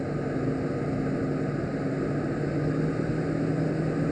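Car driving on the highway, heard from inside the cabin: steady engine and road noise with a constant low hum.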